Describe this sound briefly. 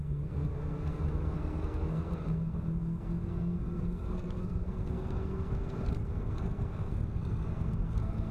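Car engine under full-throttle acceleration, heard from inside the cabin.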